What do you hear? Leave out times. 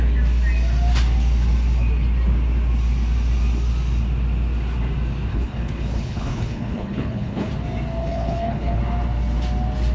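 JR West 223 series electric train running on the line: a steady low rumble of wheels on rail with a few sharp clicks from the track.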